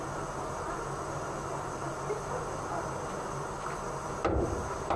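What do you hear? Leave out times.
Steady hiss of water backing up out of a blocked drain.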